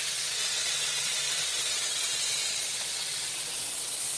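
Steady hiss with a low even hum underneath, unchanging throughout: the continuous noise of running machinery in a shop.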